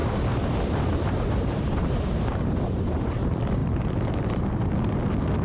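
Strong wind blowing across the microphone: a loud, steady rush with a heavy low rumble.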